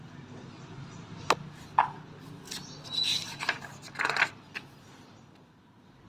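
A paper page of a book being turned over: two sharp clicks, then a couple of seconds of paper rustling and flapping, ending with a light tap.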